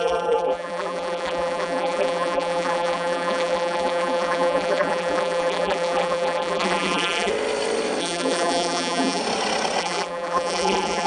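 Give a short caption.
Wood lathe running with a steady hum while a skew chisel cuts the spinning wooden blank.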